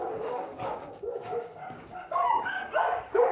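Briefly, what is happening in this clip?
Many shelter dogs barking over one another in a dense, continuous chorus, with only brief lulls.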